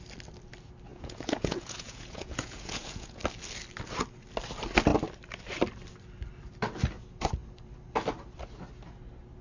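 Plastic wrapping on trading card packaging being torn open and crinkled by hand: an uneven run of crackles and rustles, loudest about halfway through, dying away near the end.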